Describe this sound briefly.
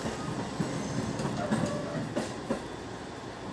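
JR 205 series electric commuter train running along the line, heard from inside the carriage: a steady rolling noise from the wheels on the rails, with scattered short clicks and knocks.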